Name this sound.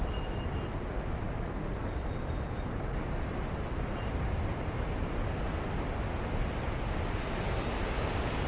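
rushing water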